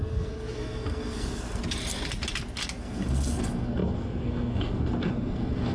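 A few light clicks and rattles over a steady low hum.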